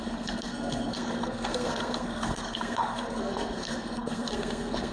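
Silicone spatula stirring thick chocolate ganache in a stainless steel bowl: soft wet squishing with scattered small clicks of the spatula against the metal, and one sharper knock about two and a half seconds in.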